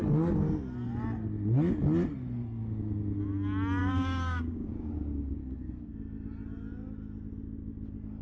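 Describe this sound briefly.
Two-stroke snowmobile engines idling and being revved in short rising and falling blips.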